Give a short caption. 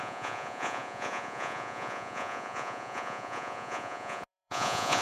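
Milling machine running an involute gear cutter through a small spline shaft.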